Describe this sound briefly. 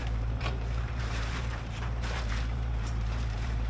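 Wood and brush cracking and splintering in irregular bursts over a steady low rumble.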